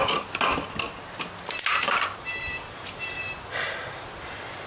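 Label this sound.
clattering objects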